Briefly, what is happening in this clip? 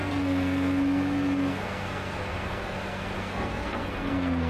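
Cat 385C LME large excavator at work: its C18 diesel engine runs steadily under load.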